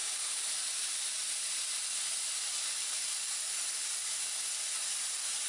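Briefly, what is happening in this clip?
Plasma cutting torch running on a CNC cutter, a steady hiss from the cutting arc and its gas flow that holds unbroken throughout.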